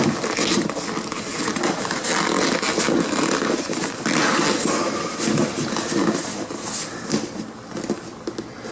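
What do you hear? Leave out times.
Motorcycle seat upholstery cover being pulled and tucked over the foam by hand: intermittent rustling and crinkling of the cover material as it is fitted.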